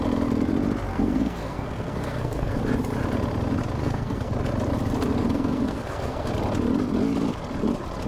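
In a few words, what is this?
dirt bike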